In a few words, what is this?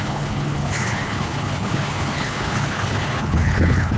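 crow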